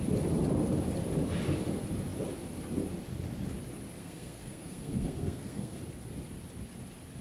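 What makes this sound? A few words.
thunder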